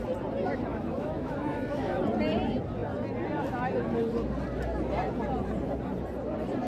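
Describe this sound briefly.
Crowd chatter: many people talking at once, overlapping voices with no single speaker standing out.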